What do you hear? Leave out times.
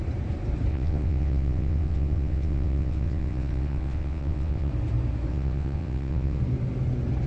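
Heavy truck's engine and road noise while driving: a steady low rumble.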